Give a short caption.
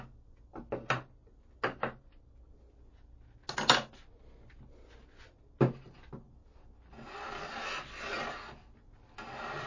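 Hand tools working wood.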